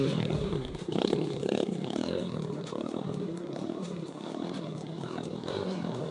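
Kawasaki KX450 dirt bike's four-stroke single-cylinder engine revving under constant throttle changes as it is held up in a circling wheelie, its pitch rising and falling about twice a second.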